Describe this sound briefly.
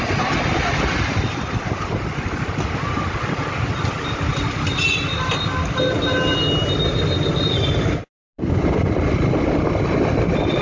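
Steady road and wind noise with engine hum from a two-wheeler riding through city traffic.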